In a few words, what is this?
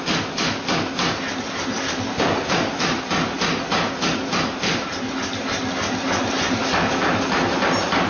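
power hammer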